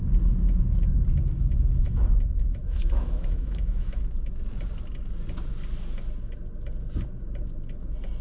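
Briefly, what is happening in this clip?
Inside a car's cabin: low road and engine rumble as the car slows to a stop.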